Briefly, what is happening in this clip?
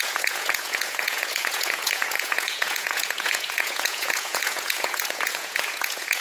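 Audience applauding, a steady stream of hand claps.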